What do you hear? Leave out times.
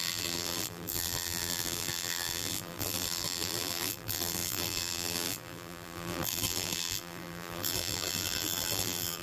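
Steel cleaver blank, cut from an old leaf spring, ground on a spinning grinding wheel to shape the handle: a harsh, loud grinding screech that breaks off and starts again several times as the piece is lifted from the wheel and pressed back.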